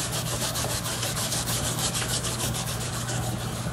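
A wipe rubbed quickly back and forth across a metal nail-stamping plate, a faint, rapid swishing of about ten strokes a second.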